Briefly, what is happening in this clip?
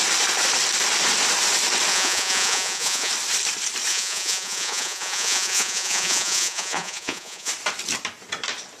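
Brown packing paper crackling and crumpling without a break as a pig noses into it and drags it about.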